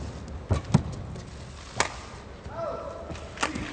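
Sharp racket strikes on a shuttlecock and thuds of players' feet during a badminton rally, several hits spaced about a second apart. A brief squeak, falling in pitch, comes near three seconds in.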